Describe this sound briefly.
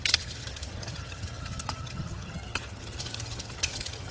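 Brush and rubbish fire crackling, with sharp pops scattered irregularly through it over a low rumble.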